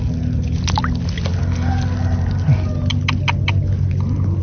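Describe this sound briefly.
Small splashes and drips of water as a hand scoops a small fish from shallow water in a bamboo basket, a few sharp clicks standing out, over a steady low hum.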